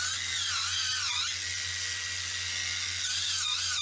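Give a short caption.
Kemei electric callus remover's motor spinning its grinding roller against the sole of a foot, a high whine that wavers up and down in pitch as it is worked over the hard skin.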